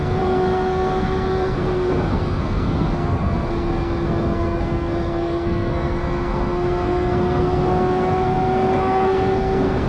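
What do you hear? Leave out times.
Sport motorcycle engine pulling at speed.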